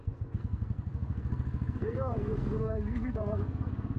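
Motorcycle engine running at low speed with an even pulsing beat, picked up close from the rider's seat. A voice is heard over it from about halfway through.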